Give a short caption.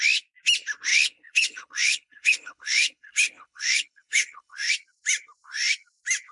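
Taiwan bamboo partridge calling.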